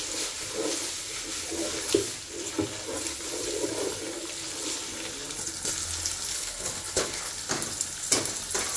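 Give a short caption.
Tomato paste and onions frying in oil in a metal pot, a steady sizzle, with a wooden spatula stirring, scraping and now and then knocking against the pot.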